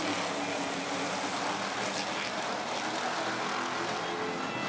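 Stock cars racing around an oval track: the engines of several cars blend into one loud, steady drone.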